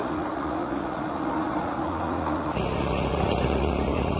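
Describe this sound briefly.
A 4x4 vehicle's engine and road noise while driving.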